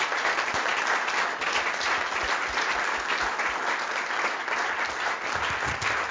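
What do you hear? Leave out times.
A roomful of people applauding.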